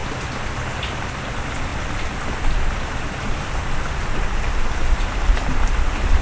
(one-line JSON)
{"title": "Pl SE, Bothell, WA, USA - The night shift in a residence under lockdown", "date": "2020-05-21 03:40:00", "description": "The sounds of a nocturnal office job while under quarantine in suburban Washington, featuring a heavy rainstorm and a curious cat. Computer machinery, rain, cat noises. Recorded on a Tascam DR-40X.", "latitude": "47.78", "longitude": "-122.20", "altitude": "115", "timezone": "America/Los_Angeles"}